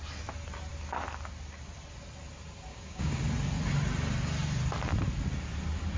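Car tyre rolling over a paper egg tray of hard candies and chocolate, crushing them with sharp cracks, the loudest about a second in and another near five seconds. A car engine runs underneath, louder from about three seconds in.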